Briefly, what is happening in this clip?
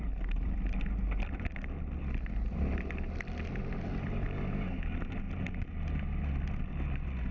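Pit bike's small single-cylinder engine running hard while riding a dirt track, with wind buffeting the bike-mounted microphone and frequent short knocks and rattles throughout.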